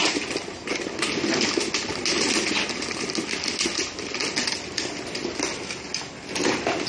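Plastic wheels of a child's ride-on toy car rattling and clicking irregularly as it is scooted over rough ground. Near the end comes a short, loud pitched sound that rises slightly.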